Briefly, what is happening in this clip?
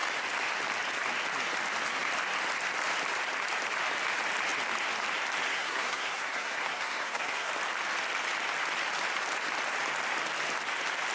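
Audience applauding steadily, a dense, continuous clapping that holds its level throughout.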